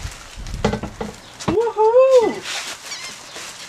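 Knocks and rustling of plastic wrap as a plastic-covered folding bench seat is handled on its steel base, with a sharp click just before the middle and a short high-pitched tone that rises and falls right after it.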